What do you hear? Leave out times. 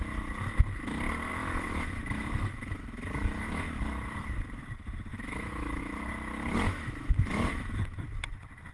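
Dirt bike engine revving up and down as the bike is ridden over a rough, rooty trail, with clattering knocks from the bumps.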